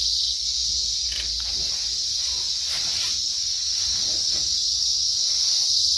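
Steady chorus of insects, a continuous high-pitched shrill drone, with a few faint rustles beneath it.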